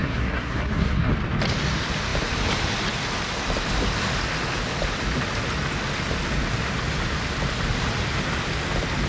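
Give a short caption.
Heavy rain and the hiss of tyres through standing water, heard from inside a moving car, with a low steady engine hum underneath.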